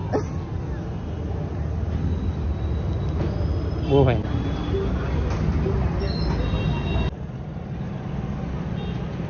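Street traffic noise: a steady low rumble of vehicles, with a short voice about halfway through. The level drops suddenly about seven seconds in.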